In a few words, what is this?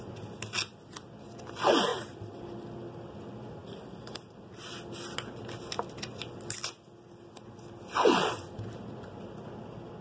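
masking tape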